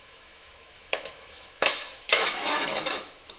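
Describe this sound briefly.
Metal spatula scraping and knocking against an aluminium pressure cooker as mutton pieces are mixed through a thick tomato-onion masala, over a faint steady sizzle. Several sharp knocks come.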